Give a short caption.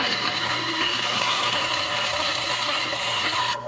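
Bench grinder motor running steadily at low speed.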